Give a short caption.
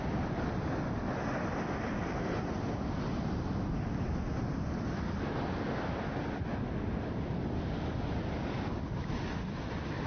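Rough ocean surf breaking and washing up the beach, with wind buffeting the microphone, as a loud, steady rush of noise.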